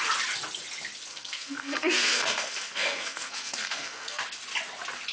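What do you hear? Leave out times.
Water sloshing and splashing in a shallow bathtub as a cat is lowered in and washed by hand.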